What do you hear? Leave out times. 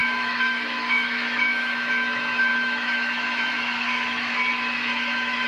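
Steam locomotive moving slowly past at close range.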